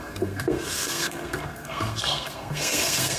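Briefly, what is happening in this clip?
Chopsticks clicking and scraping against a large electric griddle pan as pieces of beef large intestine and fried spicy noodles are picked up.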